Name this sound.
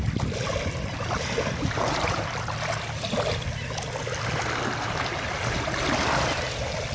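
surf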